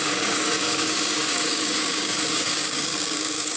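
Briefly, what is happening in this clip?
A wood lathe starts up and a bowl gouge cuts into a spinning block of 2x8 construction lumber, giving a loud continuous shaving and scraping noise over the lathe motor's steady hum.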